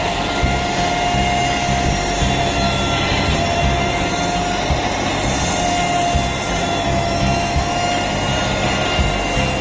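Vintage rack saw bench running: its large circular blade spins with a steady whine as a log on the travelling carriage is fed toward it, over irregular low knocks.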